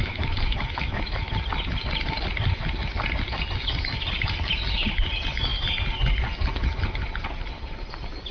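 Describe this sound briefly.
Birds chirping faintly in woodland over a steady low rumble and scattered light crackles from a dog walking with a body-mounted camera.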